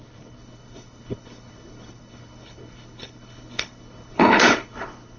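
Small sewing scissors snipping a fabric seam allowance in half (grading it), in faint, short snips about every half second. Near the end a sharper click and a louder rustle as the scissors are set down and the fabric is handled.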